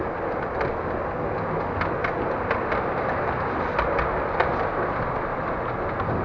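Large-scale model train running on the layout's track, its wheels giving short, irregular clicks over a steady background hum.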